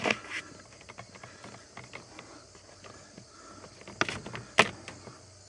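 Scattered clicks and knocks of a coaxial cable's metal F-connector being worked loose and the cable pulled down from a splitter, with small ticks of handling between them and the sharpest knocks about four and five seconds in.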